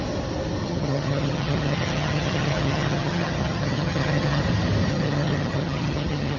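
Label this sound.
rumble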